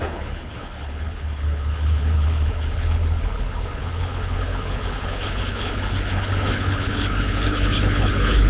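Road traffic on a city street: vehicle engines rumbling low, growing louder near the end as a vehicle comes close.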